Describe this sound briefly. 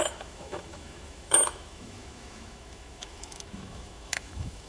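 Socket ratchet and steel tools working intake manifold bolts loose: scattered sharp metallic clicks and clinks.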